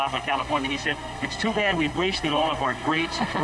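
Speech only: a man talking at a lower level than the hosts, most likely the 1980 TV broadcast's play-by-play announcer under the game footage.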